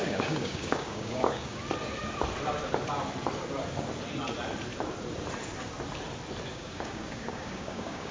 Het Binnenhof, Den Haag, Nederland - Voetgangers on the Binnenhof
Pedestrians on the Binnenhof. Movers working in the background.
Binaural recording.
Den Haag, Netherlands, 12 March 2016